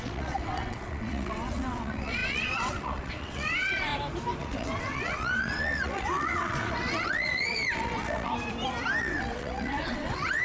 Bindermichl Tunnel, Linz, Austria - Younger kid playing, scoters, mums chatting. Nice evening atmos
Play area for younger kids. Much used in the evening on a beautiful day like this.
Oberösterreich, Österreich